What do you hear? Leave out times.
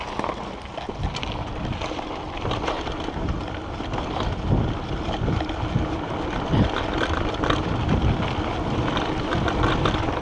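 Mountain bike riding down a dirt and gravel trail: wind buffeting the microphone, tyres rolling over the dirt, and the bike rattling with frequent knocks over bumps.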